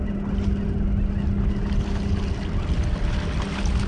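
Wind on the microphone and choppy water against a small aluminum boat's hull, under a steady motor hum. Near the end a hooked catfish splashes at the surface.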